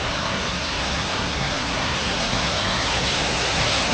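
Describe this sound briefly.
Waterfall rushing steadily.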